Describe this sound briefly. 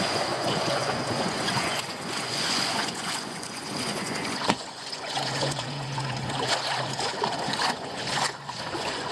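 Choppy bay water sloshing and splashing against a sit-on-top kayak's hull, with wind buffeting the microphone. A low hum comes and goes a few times.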